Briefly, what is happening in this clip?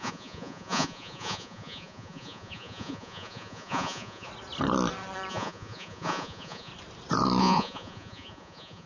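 Wild boar grunting: a string of short, irregular grunts.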